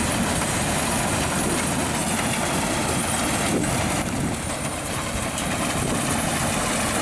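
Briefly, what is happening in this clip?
Yanmar YH850 combine harvester running steadily while cutting rice: its diesel engine and the reel, cutter and threshing machinery working together under load.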